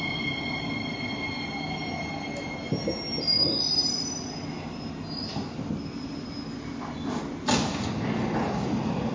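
Singapore MRT electric train slowing into an underground station, heard from inside the carriage: a constant rumble of wheels on track under a high steady whine, which steps up to higher tones about two and a half seconds in and then fades out. A sudden loud burst of noise comes about seven and a half seconds in.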